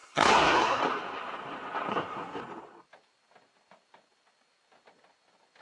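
Two sudden, very loud cracks of close lightning thunder about five and a half seconds apart, the first dying away over a couple of seconds; the second comes with lightning striking trees a short distance away. Light rain ticking on the camera can be heard between them.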